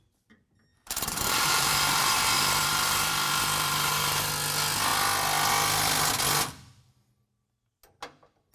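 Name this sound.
impact wrench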